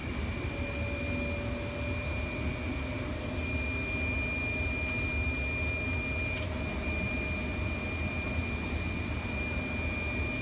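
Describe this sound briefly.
Fokker 100 cockpit noise on approach: a steady low rumble of airflow and the jet engines.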